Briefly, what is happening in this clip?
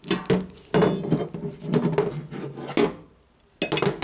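White-coated metal tube frame of a rolling cart being handled and set down on a table, knocking and clinking against the tabletop and other parts.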